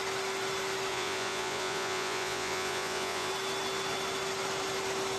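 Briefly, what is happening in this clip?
AIIYME high-velocity dog dryer running steadily, a rush of air through its hose nozzle with a steady motor whine, blowing onto a wet puppy's fur.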